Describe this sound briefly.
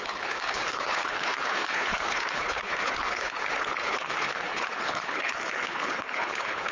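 Audience applauding.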